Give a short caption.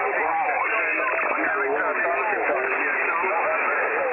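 Amateur radio pile-up heard through a single-sideband shortwave receiver: many stations calling at once over each other, a continuous jumble of overlapping voices squeezed into the narrow, tinny receiver passband. They are answering a DXpedition station's call for a partial callsign.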